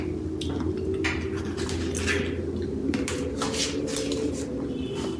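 Soft scraping and small clicks of a metal spoon scooping soft avocado flesh out of its shell, with a few quiet mouth sounds of eating, over a steady low hum.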